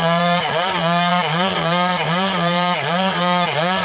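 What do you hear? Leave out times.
Gasoline chainsaw ripping a suren log lengthwise, running at full throttle under load.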